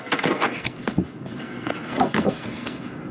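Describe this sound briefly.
Plastic LIFX Beam light bars being pulled from their cardboard packaging tray and set down on a tabletop, giving irregular clacks and knocks as they tap against each other and the table, with cardboard rustling in between.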